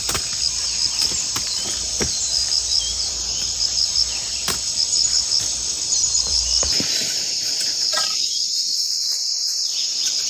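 Insects droning steadily in a high, even chorus with rows of quick chirps. Over it, in the first half, sparse footsteps of rubber boots on a rocky dirt path.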